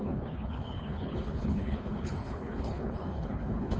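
Woodland outdoor ambience: a steady low rumble with a few faint, brief bird chirps.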